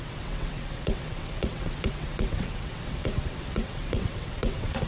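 Stylus clicking against a tablet screen as lines are drawn: a string of short, sharp, faint taps, about two a second, starting about a second in. A faint steady hum lies under them.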